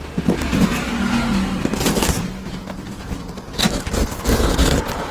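Packaging being ripped off the top of a cardboard box: a rasping tearing noise broken by several sharp snaps.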